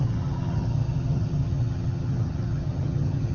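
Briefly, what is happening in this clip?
Yamaha YZF600R's inline-four engine running at steady revs while riding, a constant hum under a rush of noise.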